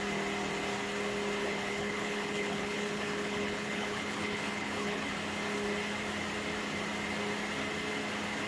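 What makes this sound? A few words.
blender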